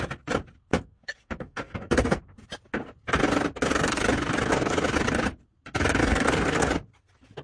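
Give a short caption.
Hammer-and-dolly work on the steel fender of a 1936 Chevy truck: runs of quick metal-on-metal hammer blows alternating with longer scraping strokes across the panel, as the dents are bumped and worked flat.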